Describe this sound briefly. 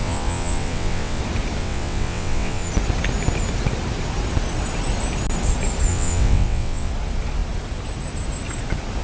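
Loud, steady rush of wind on the microphone, with a low rumble.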